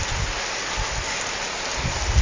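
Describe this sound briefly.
Steady rain falling on a wet concrete yard and tile roofs, an even hiss.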